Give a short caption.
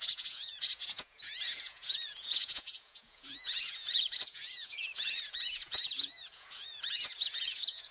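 Sunbird calls from a bird-trapping lure recording made for kolibri ninja and crimson sunbird (sepah raja): a dense, unbroken stream of rapid high-pitched chirps and twitters.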